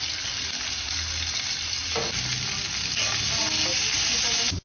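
Meat sizzling and frying in hot oil in a non-stick pan, a steady crackling hiss, turned over with silicone tongs. It cuts off suddenly just before the end, where a piano note begins.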